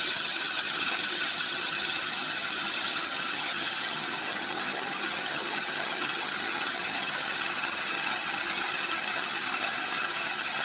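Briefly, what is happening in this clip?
Bandsaw running steadily while a short log is pushed through its blade and sawn.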